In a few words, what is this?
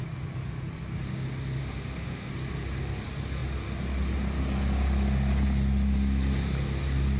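engine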